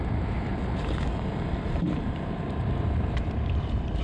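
Steady low rumble of wind buffeting the microphone, with a few faint clicks.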